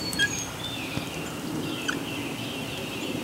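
Dry-erase marker writing on a whiteboard, its tip squeaking faintly in short, wavering high strokes, with a few brief high chirps near the start.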